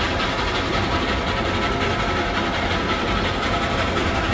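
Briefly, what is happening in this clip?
Steady running noise of a Shay-hauled train of open passenger cars, heard from aboard: wheels rolling on the rails with a steady rumble and thin ringing tones over it.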